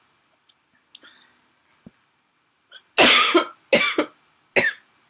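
A woman coughing: a short fit of about four coughs starting about three seconds in, the first the longest and loudest.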